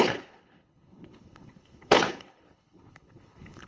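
Two gunshots on an outdoor firing range, about two seconds apart, each a sharp crack with a short tail.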